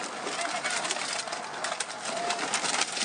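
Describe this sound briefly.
Empty plastic bottles crackling and crunching as Beauceron puppies walk and scramble over them.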